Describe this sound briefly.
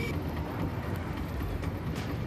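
Auto rickshaw engine running steadily as it drives along, heard from inside its open passenger cabin.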